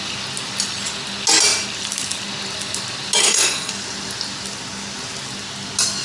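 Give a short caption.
Maida-dough snacks (papdi and nimki) deep-frying in hot oil in a steel pan, a steady low sizzle.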